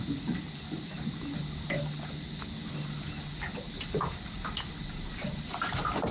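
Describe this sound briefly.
Scattered knocks and clicks on an aluminium dinghy as gear and catch are handled on its deck, over a low steady rumble.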